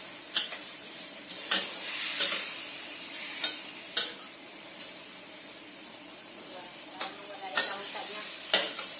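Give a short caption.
Fish pieces sizzling in oil in a steel wok, with a metal spatula scraping and knocking against the pan as they are stirred.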